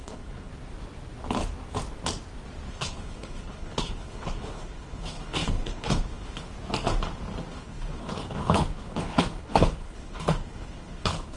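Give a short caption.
Staples being pried out of a boat seat cushion's base with an upholstery staple remover: many short, irregular clicks and snaps as each staple lets go.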